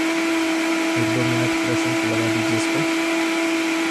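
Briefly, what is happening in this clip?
Deep 'Drink Machine' high-performance commercial blender running at full speed with a steady whine, crushing banana and chocolate pieces.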